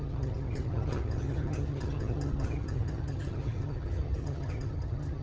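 Two people eating rice and chickpea curry by hand: irregular small clicks and smacks of chewing and fingers working the food on the plates, over a low steady hum.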